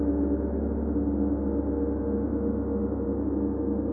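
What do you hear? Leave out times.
Large tam-tam gong played softly with a soft mallet.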